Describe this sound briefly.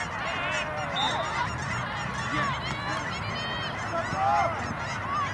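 A flock of geese honking, many short calls overlapping throughout.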